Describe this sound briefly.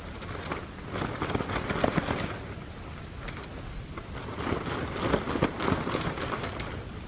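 Irregular rustling and crinkling with scattered sharp clicks, like gear or packaging being handled, in several uneven swells.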